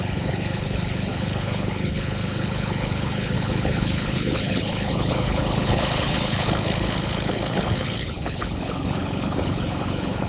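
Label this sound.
motorcycle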